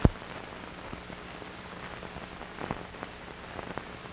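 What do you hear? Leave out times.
Optical film soundtrack running over the countdown leader.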